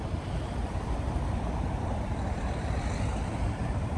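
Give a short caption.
Street traffic: cars driving over cobblestone roads, a steady rumble of engines and tyres that swells several times as vehicles pass close by.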